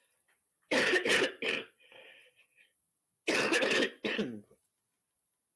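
A person coughing in two short bouts, one about half a second in and the other about three and a half seconds in.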